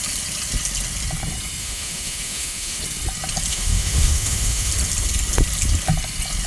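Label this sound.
faucet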